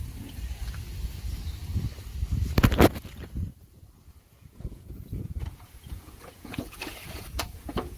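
Hands groping and sloshing in shallow muddy water, with irregular splashes and drips. The loudest splashes come about two and a half seconds in, followed by a quieter stretch and then scattered small splashes.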